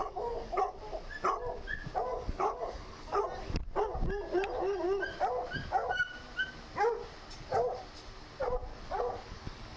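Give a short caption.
A group of dogs barking over and over, with higher yips mixed in and several voices overlapping.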